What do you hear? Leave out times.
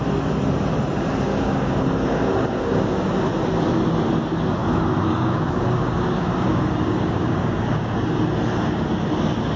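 Steady road traffic on a multi-lane highway: the mixed rumble of engines and tyres from passing vehicles.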